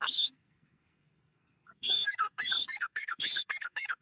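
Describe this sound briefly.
Grey francolin calling.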